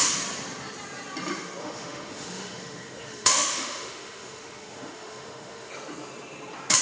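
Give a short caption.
Loaded barbell set down on the gym floor after each deadlift rep.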